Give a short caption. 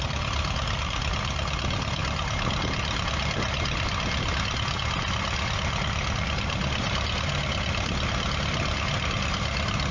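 Vintage Allis-Chalmers tractor engine running steadily under load as it pulls and drives a pull-type combine picking up a windrow, the combine's machinery running along with it.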